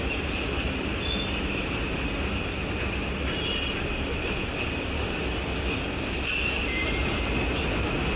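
Steady low rumble of distant city traffic, with short high bird chirps repeating about once a second over it. The rumble gets slightly louder past the middle.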